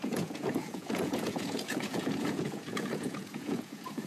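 Little Tikes Cozy Coupe plastic ride-on car being pushed backwards over bumpy grass and dirt, its hollow plastic wheels and body knocking and rattling irregularly.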